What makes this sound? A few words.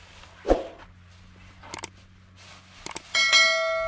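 metal dish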